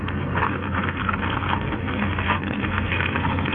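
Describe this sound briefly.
Crackling, hissy background noise of a low-quality, narrow-band audio recording, with a steady low hum underneath and no speech.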